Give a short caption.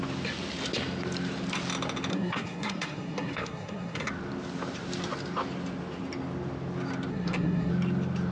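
Irregular small metallic clicks and taps of a wrench working on the throttle linkage at a riding-mower engine's carburetor, over a steady low hum.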